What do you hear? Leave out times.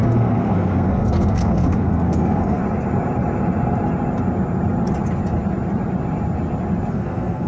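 Steady low rumble of a car's engine and tyres on the road, heard from inside the moving car's cabin, with the engine note shifting a little up and down.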